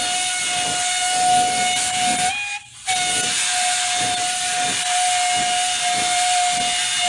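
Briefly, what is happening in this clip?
Harbor Freight gravity-feed paint spray gun spraying 2K primer.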